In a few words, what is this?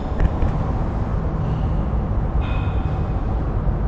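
workshop ambience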